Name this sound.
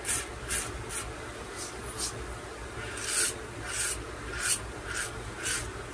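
safety razor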